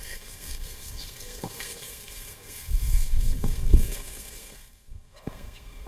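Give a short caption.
Raw beef steaks handled on a wooden cutting board: soft wet rubbing and slapping of meat, with several sharp knocks on the wood. Two spells of deep rumble come and go.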